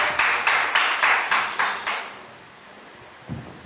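Rhythmic hand clapping, about three to four claps a second, that stops about two seconds in. A single low thud follows near the end.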